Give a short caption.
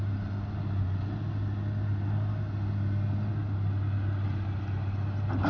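Komatsu PC300 excavator's diesel engine running steadily under hydraulic work, with several sharp knocks of the bucket on rock.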